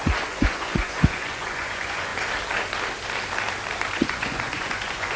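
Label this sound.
applause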